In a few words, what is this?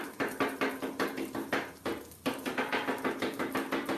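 griddle spatula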